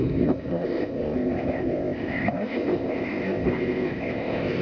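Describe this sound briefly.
1987 Yamaha YZ490's single-cylinder two-stroke engine, revving up and dropping back again and again as the bike is ridden on dirt.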